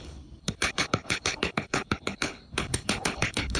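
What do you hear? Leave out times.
Hobby nippers snipping plastic model-kit parts off their runners.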